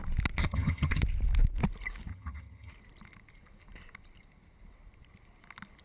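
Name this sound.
water splashing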